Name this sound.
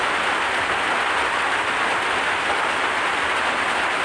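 rain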